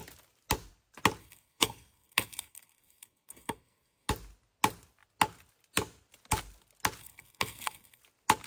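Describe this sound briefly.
Machete chopping into a thick green bamboo stem near its base.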